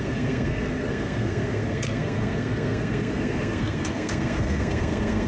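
Combine harvester running, heard from inside the cab: a steady low mechanical rumble as the machine is fired back up to resume cutting wheat, growing a little louder near the end. A few sharp clicks sound over it.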